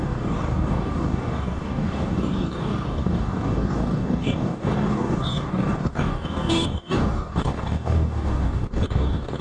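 Yamaha FZ-V3's 150 cc single-cylinder engine running as the motorcycle moves off and rides on through traffic, under a heavy low rumble of wind on the helmet-mounted microphone.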